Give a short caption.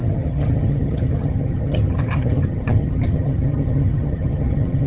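Close-miked chewing with wet mouth clicks and lip smacks, scattered irregularly, over a steady low hum.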